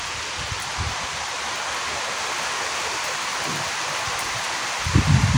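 Rain falling, a steady even hiss. Near the end comes a brief burst of low rumbling thumps, the loudest sound here.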